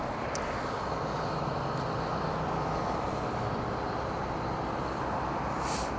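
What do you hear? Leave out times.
Caterpillar C7 diesel engine of a 2007 Blue Bird All American bus idling steadily, a constant low hum and rumble.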